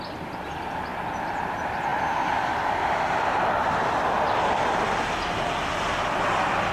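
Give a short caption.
Intercity train hauled by a DB class 101 electric locomotive, heard from across the river as a steady rumble of wheels on rails.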